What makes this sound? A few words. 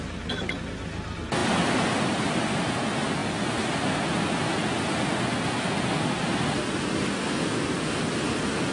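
floodwater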